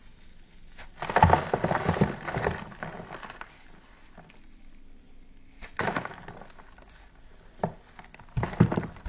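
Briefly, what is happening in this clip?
Blocks of gym chalk being snapped and crushed by hand: repeated dry crunches and cracks, with crumbled pieces and powder falling into the tray.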